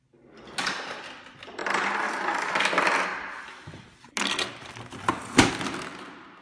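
Homemade Rube Goldberg machine running: a toy car rolls down its cardboard ramp, then a rush of rolling and clattering as pieces topple and balls roll, with several sharp knocks, the loudest a little before the end. The sound cuts off suddenly near the end.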